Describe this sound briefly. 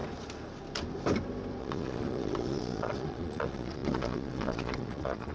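Car engine and road noise heard from inside the cabin while driving.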